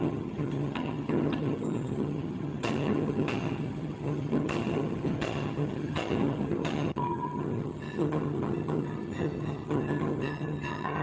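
Hydraulic press forming a mild-steel truck rim plate: a steady low machine drone with a string of sharp metallic knocks.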